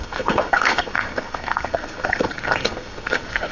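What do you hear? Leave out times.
Doberman pinscher eating raw meat from a plate.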